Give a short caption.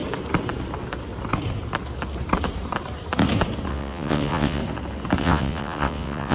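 Aerial fireworks display: a dense, continuous string of bangs and crackles from bursting shells.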